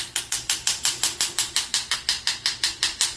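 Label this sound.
paintbrush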